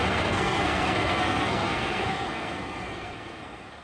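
The triple-turbo Hino inline-six diesel of a rice harvester running steadily, fading out gradually.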